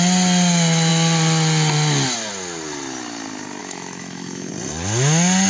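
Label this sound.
chainsaw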